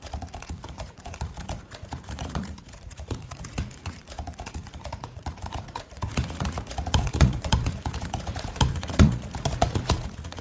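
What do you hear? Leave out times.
Typing on a computer keyboard.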